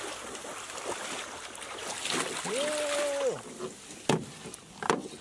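Water splashing as a hunter in waders wades through shallow flood water. Near the middle there is a short steady pitched sound lasting just under a second. Near the end come two sharp knocks.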